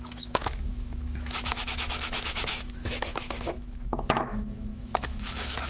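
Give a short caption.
Rubber stamps on a clear acrylic block being scrubbed on a Stampin' Scrub stamp-cleaning pad to clean off the ink: a dry, hissing rubbing in two long spells, with scattered clicks and taps of the block and the hinged case.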